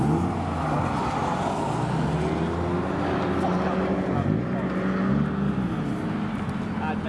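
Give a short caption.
Cars lapping a race track, their engines revving up and falling away through the gears as they pass.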